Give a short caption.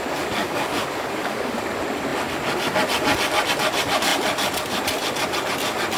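A hand tool rubbing back and forth on wood in quick, rhythmic strokes, like sawing or rasping.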